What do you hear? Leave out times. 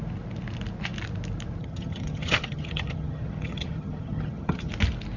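Packaging crinkling and crackling as it is handled and torn open.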